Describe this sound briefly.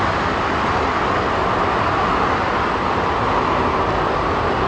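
Boeing 787-10 jet engines at takeoff thrust: a steady rushing jet noise as the airliner rolls down the runway, lifts off and climbs away.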